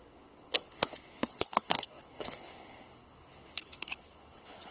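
Sharp metallic clicks and clacks of a folding camp stool's tubular metal legs being handled and fitted together: a quick run of about eight in the first couple of seconds, then two more a little later.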